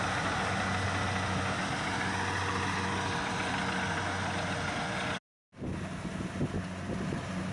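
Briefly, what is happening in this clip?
Kubota DC-70 rice combine harvester running under load, its diesel engine and threshing machinery droning steadily.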